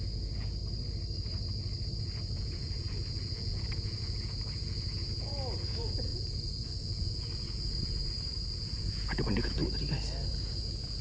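Steady high-pitched drone of insects from the mangroves, unbroken throughout, over a low rumble of wind on the microphone.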